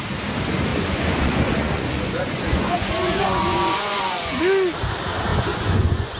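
Sea surge rushing up through a rocky blowhole and bursting out as spray: a steady wash of churning water that swells loudest near the end, with wind buffeting the microphone.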